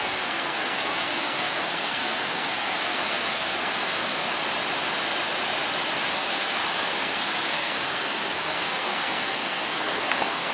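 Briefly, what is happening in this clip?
Steady rush of running and falling water from a mountain stream and waterfall.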